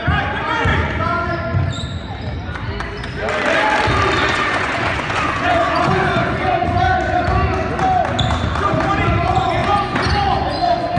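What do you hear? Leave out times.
Basketball game sounds in a gym.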